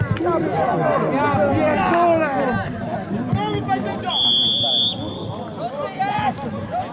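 Men shouting over one another around a football match, and a little past halfway one long blast of a referee's pea whistle, signalling a stoppage in play.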